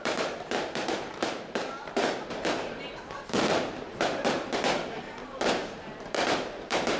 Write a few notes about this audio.
Anniversary of the Vision of Saint Pelagia. Fireworks during the Holy Procession recorded by the soundscape team of EKPA university for for KINONO Tinos Art Gathering. Recording Equipment:Zoom Q2HD